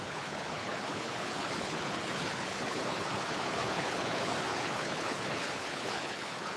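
Sea surf breaking and washing over a rocky shore: a steady wash of wave noise that swells a little in the middle.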